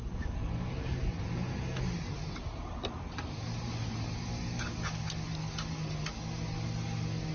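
Metal scraper scratching and clicking in short strokes against the engine block's oil pan mounting flange, scraping off old sealant. Under it runs a steady low mechanical hum that comes in about half a second in.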